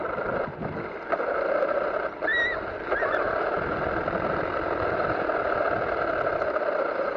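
Radio-controlled car driving over gravel and then grass, heard from its onboard camera: a steady motor and drivetrain whine over tyre and chassis rumble, with a few knocks. A couple of short high chirps come about two and a half to three seconds in.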